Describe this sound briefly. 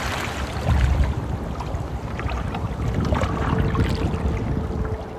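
Stream flowing.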